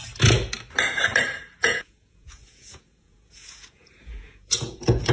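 Kitchen knives being pulled from and slid back into a wooden knife block: short metallic scrapes and clicks about half a second in, and another cluster near the end.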